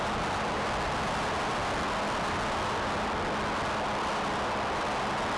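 Steady loud rush of airflow and the drone of the electric pusher motor and propeller of an F27C Striker flying wing in flight, picked up by its onboard camera's microphone, with a faint steady hum underneath.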